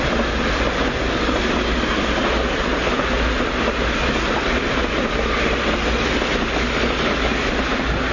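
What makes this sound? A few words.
train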